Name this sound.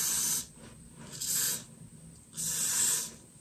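spray can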